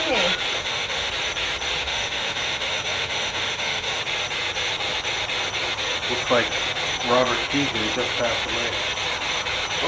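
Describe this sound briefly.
Radio static.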